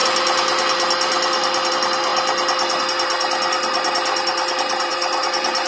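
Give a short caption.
Homemade fly cutter in a milling machine spindle facing a metal block: a steady machining whine with a fast, even ticking.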